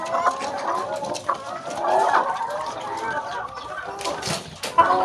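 A house of caged laying hens clucking, many short calls overlapping, with a few sharp clicks about four seconds in.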